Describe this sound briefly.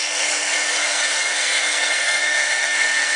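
CNC router spindle running at speed as its bit cuts acrylic sheet.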